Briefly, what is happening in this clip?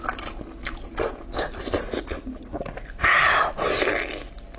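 Close-miked eating of hot lamb rib meat: wet chewing and lip-smacking in a steady run of clicks. The meat is also being torn from the bone by gloved hands.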